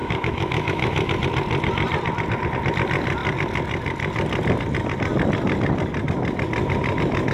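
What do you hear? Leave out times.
Boat engine running steadily, with a steady whine on top of its rapid firing.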